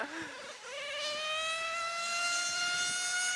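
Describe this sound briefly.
Drag-modified OS .28 two-stroke nitro engine in a radio-controlled car at full throttle.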